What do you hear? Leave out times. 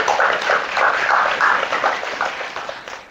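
Audience applauding.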